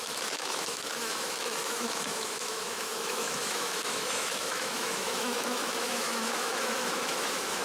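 Honey bee swarm buzzing, a steady hum with many bees flying near the cluster, swelling briefly about half a second in. The swarm is calm, docile with no hive to defend.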